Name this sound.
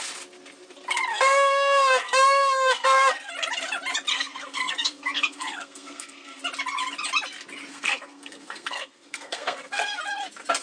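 animal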